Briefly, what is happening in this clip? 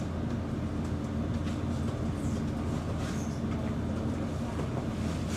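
Steady low machine hum of a laboratory room, from its equipment and ventilation, with a few faint footsteps and light knocks as someone walks past close by.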